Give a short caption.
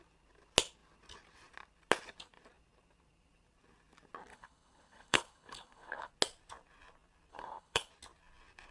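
Old, stiff leather from a firefighter helmet being flexed and pulled apart by hand: rustling and crackling.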